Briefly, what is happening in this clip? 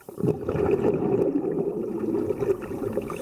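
Scuba diver breathing underwater through a regulator.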